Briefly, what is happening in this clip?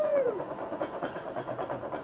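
Arrow mine train's lift-hill chain and anti-rollback dogs clattering rapidly and steadily as the train climbs.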